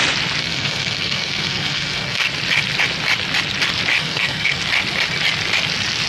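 Flounder and eggs frying in butter in a pan, sizzling steadily. About two seconds in, a hand seasoning grinder starts clicking over the pan, about three to four clicks a second for a few seconds.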